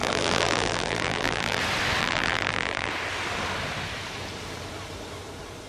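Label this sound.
ocean waves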